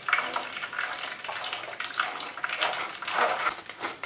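Metal spoon stirring and scraping blended tomato and carrot soup around a stainless-steel mesh strainer, the liquid sloshing and running through into a steel bowl below.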